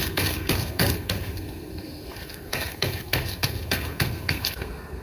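Wet hands patting maize dough flat into a round makki di roti, a quick run of slaps about three a second, a short pause, then another run.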